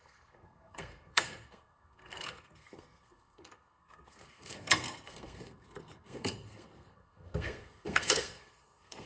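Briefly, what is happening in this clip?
Irregular knocks, clicks and short scrapes of hands working under the dashboard of an Alfa Romeo Alfetta, fitting a replacement choke cable assembly and working the cable through the firewall.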